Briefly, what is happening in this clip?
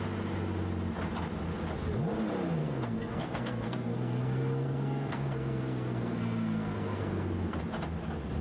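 Turbocharged BMW E46 M3 race car's engine heard from inside the stripped cabin, its pitch falling slowly as the car slows off.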